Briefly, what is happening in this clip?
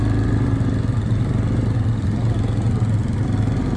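Quad bike engine running steadily under way on a dirt road, heard close from the rider's own seat, with an even low hum.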